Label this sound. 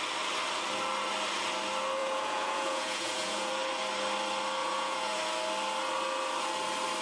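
bandsaw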